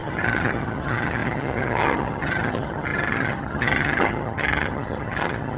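Gulls calling: a series of about eight short calls, spread fairly evenly through the six seconds.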